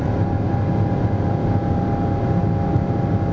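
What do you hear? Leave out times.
Boeing 777-300ER's GE90-115B turbofan engines spooling up to takeoff thrust, heard from inside the cabin.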